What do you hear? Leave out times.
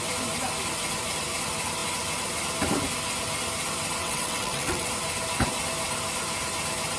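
Band sawmill running, with a few scattered knocks as a teak slab is handled.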